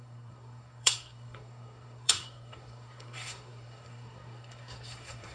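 Click-type torque wrench clicking twice, about a second apart, as the oil pickup tube bolts reach their 50 Nm setting, followed by fainter metal clinks of tools, over a steady low hum.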